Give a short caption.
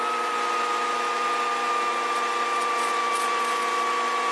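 Mooney M20J 201's four-cylinder Lycoming engine and propeller running during the landing, a steady hum with a high whine.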